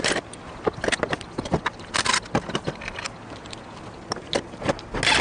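Scattered light clicks and knocks of metal parts and screws being handled on a work table while a pressure washer pump is taken apart. Near the end a cordless drill-driver starts running.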